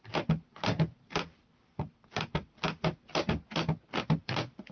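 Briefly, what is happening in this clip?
Ink pad dabbed again and again onto a plastic embossing folder to ink it up.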